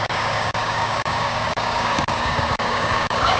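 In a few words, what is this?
tractor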